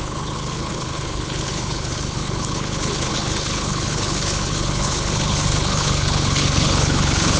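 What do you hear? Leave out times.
Isuzu D-Max pickup driving slowly past at low engine speed, its engine and tyres on loose dirt growing steadily louder as it approaches and passes close by.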